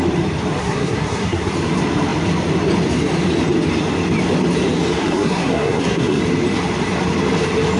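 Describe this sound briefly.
Passenger train running on the line, heard on board from its rear car: a steady rumble of wheels on rail.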